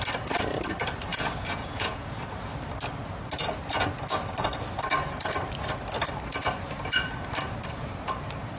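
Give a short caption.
Socket ratchet clicking in quick runs as the bolts of a vertical pump's shaft coupling are run in, with scattered metal clicks and taps from handling the bolts before that.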